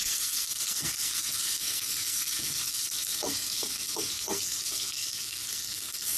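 Sliced bell peppers sizzling steadily in oil and butter in a stainless steel skillet. A dull knock comes about half a second in, and a few sharp taps follow between two and a half and four and a half seconds in as the strips are pushed around in the pan.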